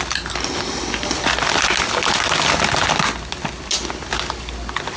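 A Ruffles Double Crunch chip bag crinkling as it is handled and turned over, in irregular crackles that are busiest in the middle, with one sharp crackle about four seconds in.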